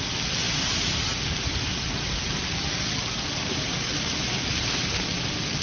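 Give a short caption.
Chicken thigh steaks sizzling steadily in oil on a flat-top griddle, played in reverse.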